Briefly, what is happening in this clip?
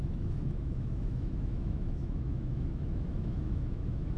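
Cabin noise of a Boeing 777-300ER landing, heard from a window seat behind the wing: a steady low rumble of airflow and engines on short final.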